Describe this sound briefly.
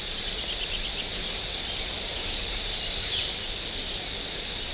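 Chorus of singing insects: a steady, high-pitched trilling, with a rapidly pulsing trill layered under an even higher continuous one, going on without a break.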